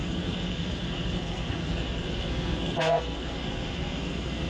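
Bus engine and road noise running steadily inside the driver's cabin of a moving bus, with one short horn toot about three seconds in.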